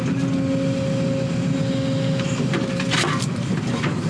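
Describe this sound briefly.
Case excavator's diesel engine running steadily under load, heard from inside the cab, with a hydraulic whine that rises in and drops out several times as the boom and bucket are worked. Now and then there are sharp cracks and crunches as the bucket and thumb tear a tree stump and its roots out of the dirt.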